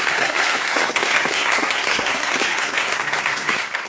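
Theatre audience applauding with many hands clapping, beginning to die down near the end.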